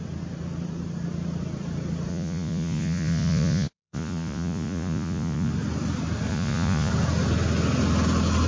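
Engine hum of passing motor traffic: a steady low drone under road noise that grows louder over a few seconds. It breaks off abruptly about three and a half seconds in and then builds again.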